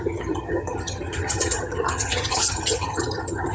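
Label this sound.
water pouring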